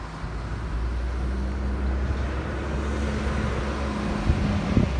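2015 Yamaha FZ-09's 850cc cross-plane triple idling steadily through a Scorpion aftermarket exhaust, with a few sharp pops near the end.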